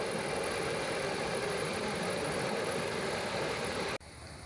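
Steady outdoor background noise, an even hiss and rumble with no distinct events, that drops off suddenly about four seconds in to a quieter ambience.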